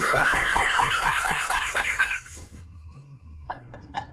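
A man laughing loudly in quick, falling bursts for about two and a half seconds. After a short lull, quieter and higher-pitched giggles follow in short, evenly spaced pulses, over a low steady hum.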